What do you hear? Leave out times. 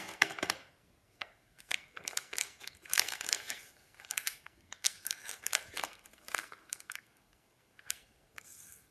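Plastic wrapper of a Parle Hide & Seek biscuit pack crinkling in the hands in repeated bursts with short pauses, and tearing as it is opened.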